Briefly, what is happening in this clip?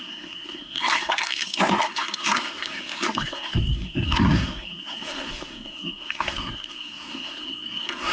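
Hooked smallmouth bass splashing at the surface beside the canoe as it is landed by hand.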